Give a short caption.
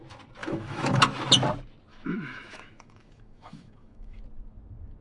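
Irregular thunks and knocks, with stretches of scraping and rattling, from hand work on a school bus: a metal side panel handled and boards and debris pulled from under the bus.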